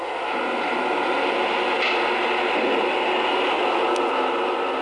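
Lionel Legacy Santa Fe Acela O-gauge model train running along three-rail track: a steady hum and hiss of its wheels and motors.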